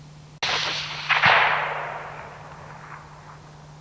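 Rifle shot from a high seat: a sudden crack just over half a second in, then a louder report soon after, whose echo rolls away over about a second.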